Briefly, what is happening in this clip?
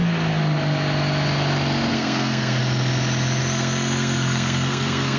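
Caterpillar diesel engine of a pulling semi truck at full throttle under the sled's load: a steady deep drone.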